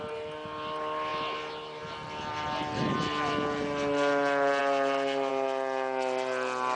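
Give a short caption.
The 3W 85 gasoline engine of a large radio-controlled Spitfire model, turning a three-blade propeller, drones in flight.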